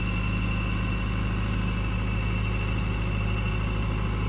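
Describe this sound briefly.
Case IH JX95 tractor's diesel engine running steadily as the tractor drives, with a high whine over the engine note.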